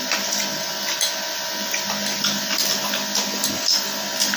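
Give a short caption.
Eating sounds: irregular light clicks and taps of plastic forks against plates as noodles are picked up and eaten, over a faint steady hum.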